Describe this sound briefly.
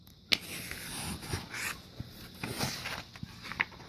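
Pages of a paper catalog being handled and turned.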